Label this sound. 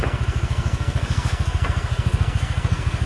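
engine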